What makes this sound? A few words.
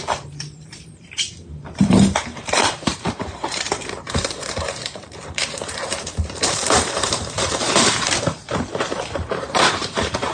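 plastic wrapper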